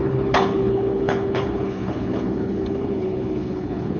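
Sport motorcycles idling with a steady engine hum, broken by a few sharp clicks, the loudest about half a second in.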